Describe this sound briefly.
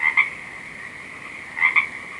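A frog croaking.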